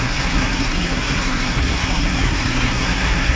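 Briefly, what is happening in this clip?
DAF XF 460 truck's 12.9-litre PACCAR MX-13 six-cylinder diesel idling steadily.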